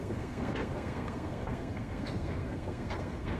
W 35th St, New York, NY, USA - Wooden Escalators from the 1920s and 1930s.
Sound of the wooden escalators at Macy's dating from the 1920s and 1930s.
The New York Times describes the sound as "Bu-da-bumbum, bu-da-bumbum, bu-da-bumbum."
Also, listen to the recording made by david.j.pitt :